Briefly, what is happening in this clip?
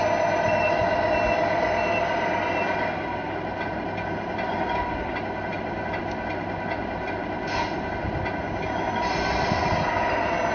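Simulated diesel truck sound from the sound unit of a radio-controlled Scania R470 model.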